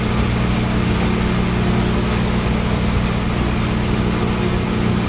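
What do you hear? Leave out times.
Steady hiss with a low, even hum underneath, the background noise of an old, worn television recording, with no other sound.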